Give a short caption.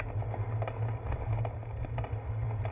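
Bicycle rolling along a wet paved path, picked up by a handlebar-mounted GoPro: a steady low rumble of road vibration and wind.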